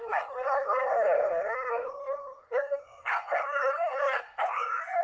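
Several huskies howling together in long, wavering, overlapping howls, with short breaks about two and a half seconds and four and a half seconds in.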